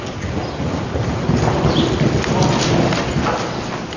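American Quarter Horse gelding's hoofbeats loping on soft arena dirt, growing louder and peaking about halfway through, then easing as the horse goes into a sliding stop.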